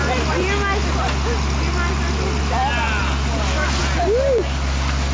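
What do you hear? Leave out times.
Tow truck's engine running steadily, a low even hum, with people talking in the background.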